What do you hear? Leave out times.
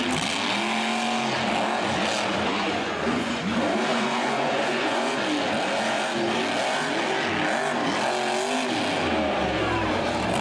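Monster truck 'Over Bored' with its engine revving hard, its pitch rising and falling again and again as it drives.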